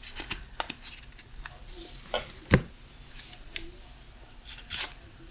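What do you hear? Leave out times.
Baseball cards flipped one at a time in the hands: faint slides and flicks of card stock against the stack.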